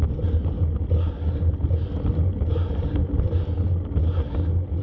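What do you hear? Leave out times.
Steady low rumble of a bicycle climbing a wet road as heard from a bike-mounted camera: tyre and road noise with wind on the microphone.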